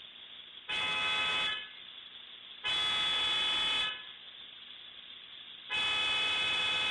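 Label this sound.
car horn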